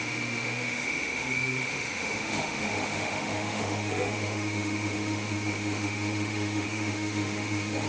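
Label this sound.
frying fish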